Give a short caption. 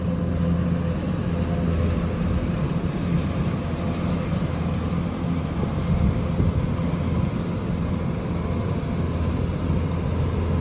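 Kubota DC-105X combine harvester's diesel engine running steadily as the machine cuts and threshes rice, a continuous low drone.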